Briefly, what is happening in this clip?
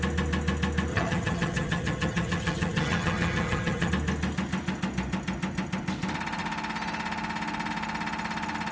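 CR318 common rail injector test bench running a Bosch diesel injector test: the injector clicks rapidly and evenly as it is pulsed, over the hum of the bench's drive and pump.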